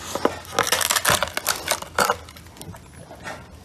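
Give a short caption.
A Rottweiler gnawing a large scapula bone.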